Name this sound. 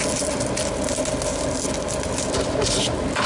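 plastic wrap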